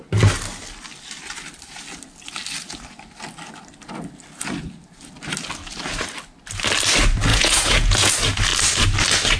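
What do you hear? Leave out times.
Hands squishing and kneading glitter-filled slime.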